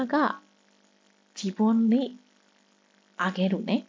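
A person's voice speaking three short phrases with pauses between them, over a faint steady electrical hum.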